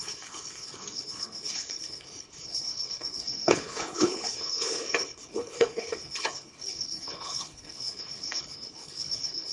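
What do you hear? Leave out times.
Insects trilling steadily in a high, pulsing chorus.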